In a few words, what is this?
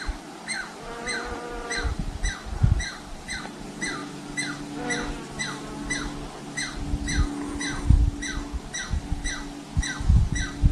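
squirrel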